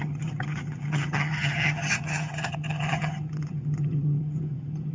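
Rustling and scraping as a hand brushes through water spinach stems and leaves close to the microphone, with scattered small clicks, over a steady low drone. The rustling dies down after about three and a half seconds.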